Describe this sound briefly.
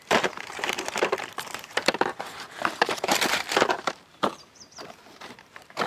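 Wrapped chocolate bars being handled: plastic wrappers crinkling and rustling, with sharp clicks and knocks as bars slide out of a cardboard box onto the heap.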